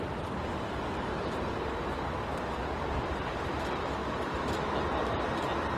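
Jet engine noise from an Airbus A330-300's Rolls-Royce Trent 700 turbofans at takeoff thrust as the airliner climbs out. It is a steady, even rush that grows slowly louder.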